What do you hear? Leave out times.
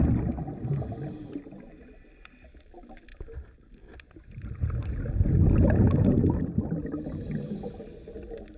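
Scuba breathing through a regulator underwater.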